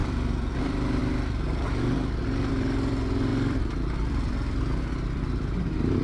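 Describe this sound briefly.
Large adventure motorcycle heard from on board while riding a rutted sandy track: the engine runs continuously, its revs rising and falling with the throttle.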